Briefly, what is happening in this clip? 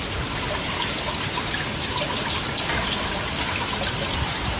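Steady hiss of trickling, splashing water, with faint scattered drips and a low rumble underneath.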